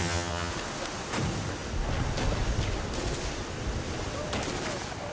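Recreated beach-landing battle ambience: heavy surf and wind in a dense, loud wash, with men's voices shouting in the distance and an occasional gunshot, about one and a half seconds in.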